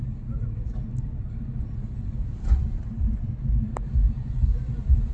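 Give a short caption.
Low, steady rumble of a car driving in city traffic, heard from inside the cabin, with a few faint clicks.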